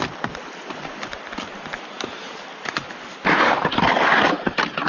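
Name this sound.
footsteps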